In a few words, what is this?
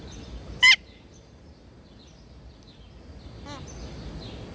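parrot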